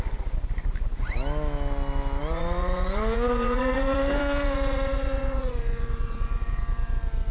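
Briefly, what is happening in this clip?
RC flying boat's motor and propeller buzzing.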